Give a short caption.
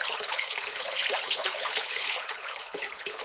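Water running steadily from a sink tap onto cupped hands.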